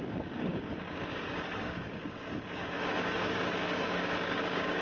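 Two-stroke racing kart engines running at speed around the circuit, a steady drone that grows louder about three seconds in as a pair of karts approaches.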